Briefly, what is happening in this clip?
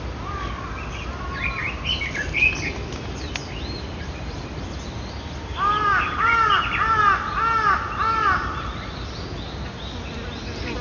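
Small songbirds singing in woodland in separate phrases.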